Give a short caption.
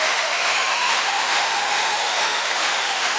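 Large concert-hall audience applauding steadily.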